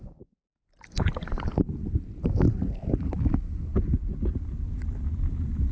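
Water heard through a submerged camera beside a kayak: a muffled, dense low rumble of water moving around the housing, with scattered sharp knocks and clicks. The sound drops out briefly about half a second in, then resumes.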